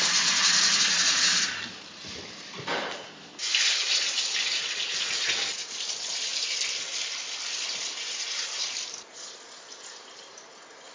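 Kitchen faucet running into a ceramic pitcher, shut off about two seconds in. Then a longer, softer stretch of pouring water from about four to nine seconds.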